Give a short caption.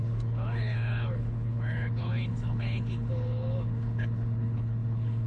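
A car's steady engine and road drone heard from inside the cabin at a constant cruising speed.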